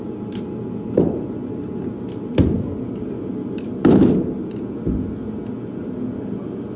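A screwdriver knocking and prying wooden plugs out of a hole saw: about five sharp metal-and-wood knocks, the loudest a little past the middle, with a few lighter ticks between them, over a steady low hum.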